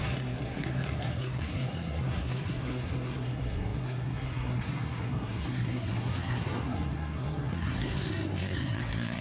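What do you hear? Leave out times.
Off-road SUV engines running hard as they climb a sand dune, with one vehicle passing close by.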